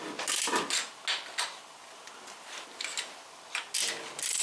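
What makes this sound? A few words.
ratchet wrench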